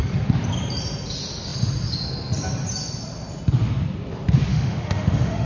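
Basketball game on an indoor court: a ball bouncing on the floor with thuds of footsteps, and sneakers squeaking in many short high chirps as players move.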